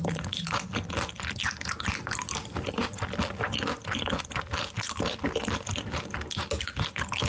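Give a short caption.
Close-miked chewing of semi-frozen raw silver pomfret (butterfish) sashimi: a continuous run of crisp, wet crunches.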